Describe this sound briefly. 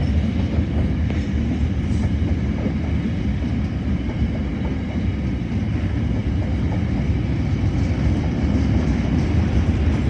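Loaded coal hopper wagons rolling past close by.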